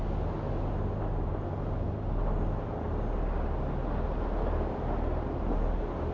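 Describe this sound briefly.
Steady low rumble of an SUV driving on a snowy trail, engine and tyre noise together, with wind noise on the microphone.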